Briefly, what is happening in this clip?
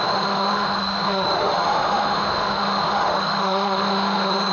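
Walkera Voyager 3 quadcopter's electric motors and propellers humming steadily with a thin high whine on top, heard from the drone's onboard camera.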